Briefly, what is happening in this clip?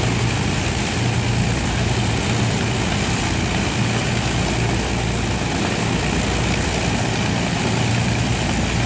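Avro Lancaster bomber's four Merlin V12 engines running at low taxiing power, a steady deep drone with propeller noise.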